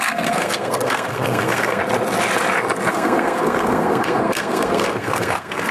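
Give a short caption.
Skateboard wheels rolling over concrete and plywood ramps, broken by many sharp clacks of the board popping and landing. The sound changes abruptly several times as the clips cut.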